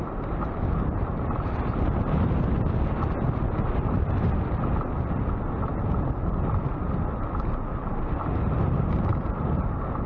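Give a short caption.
Steady, deep wind rush on the microphone of a camera riding along on a moving bicycle.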